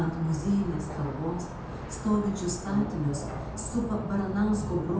a viewpoint (33 meters in height) on one of the two St. Apostle Matthew church tower